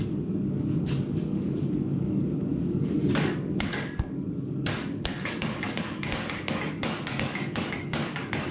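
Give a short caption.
Hand hammer striking a red-hot steel axe head clamped in a leg vise, forging it by hand.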